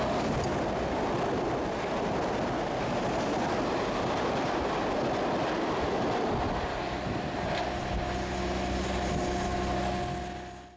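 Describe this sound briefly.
Metro-North commuter train on the Hudson Line running through the station.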